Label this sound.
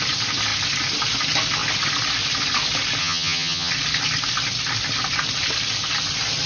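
frying fish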